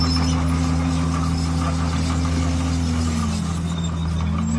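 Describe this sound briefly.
Diesel engines of heavy earthmoving machinery running steadily.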